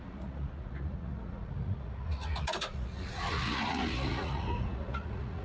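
TVS King auto-rickshaw engine running steadily as the bajaj pulls over and comes to a stop. A rushing noise swells and fades around the middle.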